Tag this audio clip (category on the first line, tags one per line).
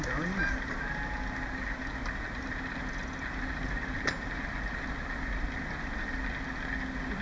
Soundscapes > Nature
alice-holt-forest
artistic-intervention
Dendrophone
field-recording
nature
phenological-recording
soundscape